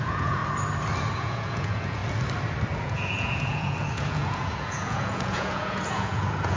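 Basketballs bouncing on a gym floor during team practice, with a steady busy din of many bounces, short high squeaks here and there, and players' voices in the background.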